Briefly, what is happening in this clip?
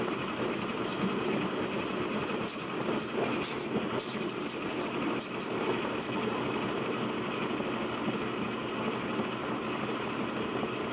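Motor-driven grinding mill with a metal funnel hopper running steadily as ginger is fed in and ground into powder.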